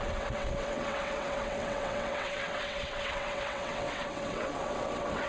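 A dog blow dryer running steadily: air rushes from the hose nozzle over a constant whine from the motor.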